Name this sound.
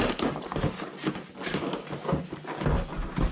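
plastic wrapping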